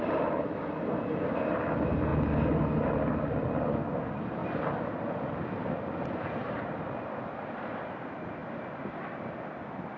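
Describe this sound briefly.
Military helicopters and an MV-22 Osprey tiltrotor flying past low overhead: a loud rotor and turbine drone whose low pitch slides down as they pass.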